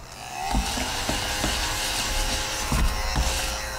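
Small battery-powered motor, a red mini desk vacuum run over a freshly scratched lottery ticket to clear the scratch-off shavings. It spins up about half a second in with a rising hum, runs steadily with a hiss and a few light ticks, and begins to wind down near the end.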